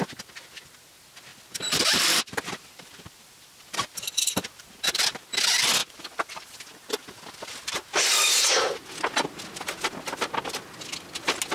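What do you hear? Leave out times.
Scattered clicks, knocks and clatter of hand tools and wooden cabinet parts being handled and set down.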